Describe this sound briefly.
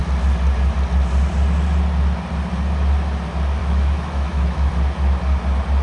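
Distant excavator engines humming under short bird chirps.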